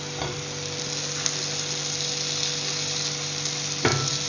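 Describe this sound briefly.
Squares of semolina and olive-oil dough (mthakba) sizzling on a hot tajine griddle as they are laid down one after another, with a few light knocks as pieces are set on the griddle.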